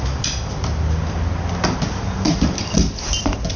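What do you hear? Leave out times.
A three-legged greyhound's claws clicking and tapping on a wooden floor as he turns in a circle.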